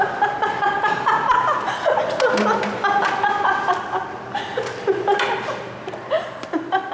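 A young woman laughing in repeated short bursts, dying away near the end.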